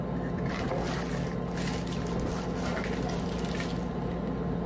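Crinkling of thin plastic bags around power adapters as they are lifted out of a cardboard pulp tray, with a light knock about a second in. The rustling fades out after about four seconds.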